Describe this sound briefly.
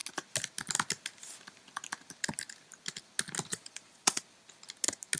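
Typing on a computer keyboard: quick, irregular runs of key clicks.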